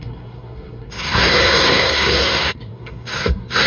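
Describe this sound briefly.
A few light metallic clinks.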